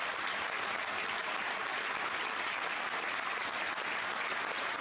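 Theatre audience applauding, a dense, steady clapping.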